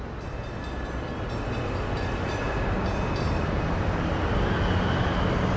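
Electric streetcar rolling on its rails, a steady rumble and hum that grows louder as it approaches, with faint high squealing tones from the wheels.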